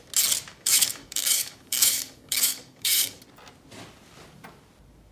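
Hand ratchet wrench clicking in quick back-strokes, six or seven of them at about two a second, stopping a little over three seconds in.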